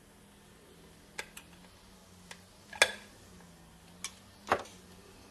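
Small sharp clicks and taps of a tool and fingers against a tin toy boat's hull as it is handled, about six in all, spread out, the loudest a little after two and a half seconds in.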